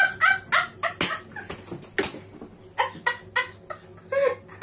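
A girl and a woman laughing hard together in quick ha-ha-ha bursts, with two sharp smacks about a second apart partway through.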